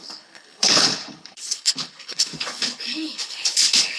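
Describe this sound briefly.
Indistinct voices.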